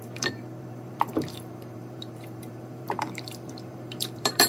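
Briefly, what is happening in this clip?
A metal ladle scooping and pouring beef bone broth in a stainless steel stockpot: a few light clinks of ladle against pot and the liquid dripping and splashing, over a steady low hum.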